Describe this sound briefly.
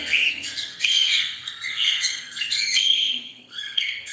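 Cockatiels chirping and calling in a dense, rapid stream of high chirps, broken by a few short pauses.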